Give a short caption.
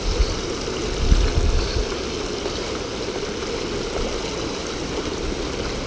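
Steady rush of river water flowing over and around a low concrete weir.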